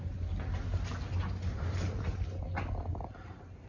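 A short animal call about three seconds in.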